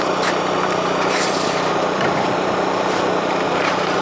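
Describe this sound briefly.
A small engine running steadily at an even speed.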